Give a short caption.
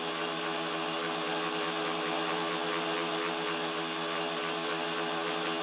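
Tricopter's three electric motors and propellers whining steadily, heard from the onboard camera, their pitch rising and falling several times as the motors speed up and slow down in flight.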